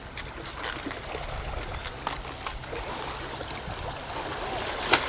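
Water lapping and trickling against a small boat's hull at sea, over a steady low rumble, with scattered faint knocks and one sharp click about five seconds in.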